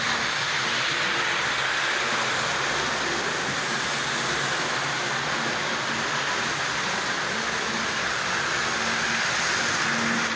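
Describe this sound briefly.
Tri-ang model trains running round the layout's track: a steady whirr of small electric motors and wheels rolling on the rails.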